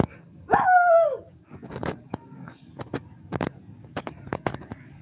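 A Labrador puppy gives one whine that falls in pitch, under a second long, about a second in, amid scattered sharp clicks and taps.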